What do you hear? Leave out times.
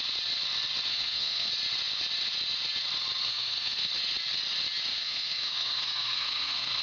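12-volt electric chainsaw chain sharpener running, its small grinding wheel grinding the saw chain's cutter teeth with a steady, high-pitched grinding whine.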